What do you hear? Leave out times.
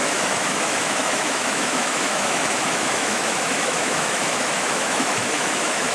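Shallow rocky stream rushing over and between boulders.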